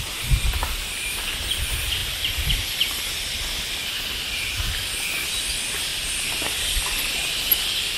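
Outdoor summer ambience: a steady high insect chorus with a few short chirps in the first three seconds. Low thumps and rumble from walking on a wooden boardwalk, heaviest in the first three seconds.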